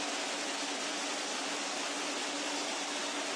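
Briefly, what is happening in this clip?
PET bottle label separator and its feed conveyor running: a steady mechanical rush with a constant hum.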